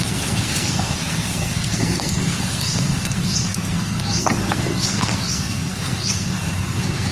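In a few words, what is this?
animal call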